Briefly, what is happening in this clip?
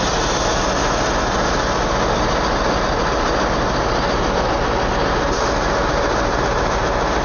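Scania 143M truck's V8 diesel engine running steadily at a constant speed, driving the loader crane's hydraulics while the load is being handled.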